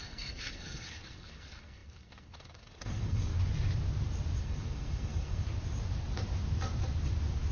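Fingernail and a small scraper picking at a decal on a glass window: faint scratches and a couple of light clicks over a low steady hum.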